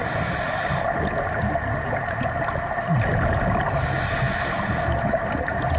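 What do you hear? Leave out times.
Scuba breathing underwater through a regulator.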